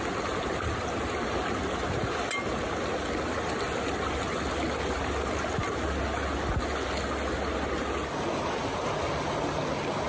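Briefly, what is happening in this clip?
Shallow, fast-flowing forest stream rushing steadily over rocks.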